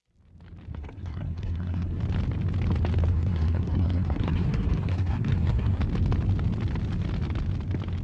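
Campfire of twigs and branches burning strongly: the flames crackle with many small pops over a steady low rumble. The sound fades in at the start.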